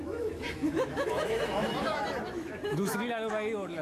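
Several people talking at once: overlapping chatter of a group of guests, with no other sound standing out.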